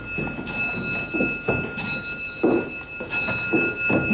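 Slow, evenly spaced bell-like ringing notes, struck about every two-thirds of a second, over a steady high whine.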